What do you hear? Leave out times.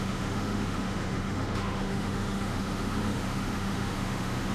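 Small motor driving a spinning saw blade, running with a steady, unchanging hum.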